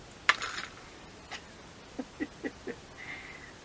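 A single sharp tap about half a second in as things are handled on a craft table, then a soft four-beat chuckle a couple of seconds later.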